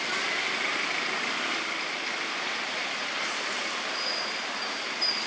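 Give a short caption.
Steady outdoor background hiss.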